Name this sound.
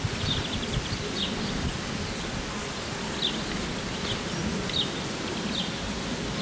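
rooster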